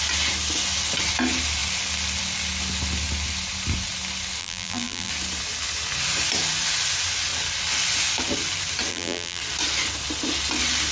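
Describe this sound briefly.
Long metal spatula stirring and scraping rice and fried spices around an aluminium wok, with a steady sizzle of frying under frequent irregular clinks and scrapes of the spatula on the pan.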